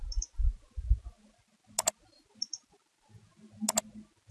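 Computer mouse clicks: two clicks, each a quick press-and-release pair, about two seconds apart. There are faint low thumps in the first second.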